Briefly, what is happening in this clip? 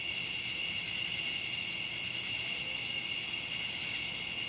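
Night chorus of crickets trilling steadily and without a break.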